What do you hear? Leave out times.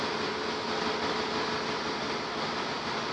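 Steady, loud machinery noise of a bulk carrier's engine room: running engines, pumps and ventilation blending into one even din.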